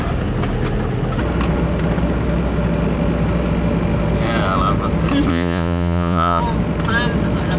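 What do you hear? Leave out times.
Engine and road noise inside a moving car, a steady hum.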